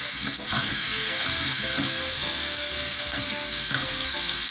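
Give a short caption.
Seafood and sliced vegetables sizzling in hot oil in a cast-iron skillet, stirred and tossed with spatulas that knock and scrape against the pan.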